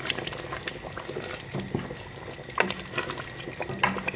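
Thick tomato stew bubbling and crackling in the pot while a wooden spoon stirs it, with scattered short clicks and a few louder knocks and scrapes of the spoon against the pot.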